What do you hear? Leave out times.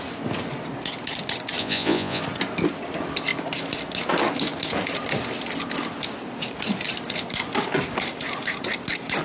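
Kitchen prep clatter: many quick, irregular clicks and taps of utensils, knife and dishes on a counter, coming in bunches.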